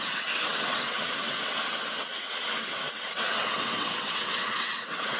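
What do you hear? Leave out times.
Compressed-air blow gun hissing into a drilled hole in a stone wall, blowing out the drilling dust. A string of short blasts comes first.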